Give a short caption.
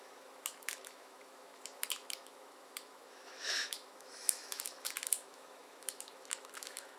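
Plastic wrapper of a Keebler Club & Cheddar sandwich cracker pack being slowly peeled open, crinkling and crackling in scattered small clicks with a few brief louder rustles. A steady low hum runs underneath.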